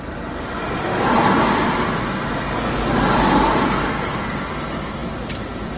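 Two oncoming cars passing close by one after the other, each a swell of tyre and engine noise that rises and fades, heard from inside a car over a low steady hum.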